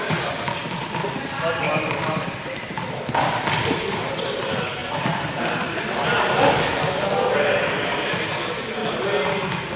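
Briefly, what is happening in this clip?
Many players' voices chattering and calling out across a large, echoing sports hall.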